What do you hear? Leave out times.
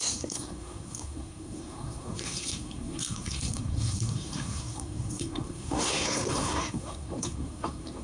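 Close-up chewing and biting of a person eating chicken curry and rice by hand. Scattered sharp smacks and crunches.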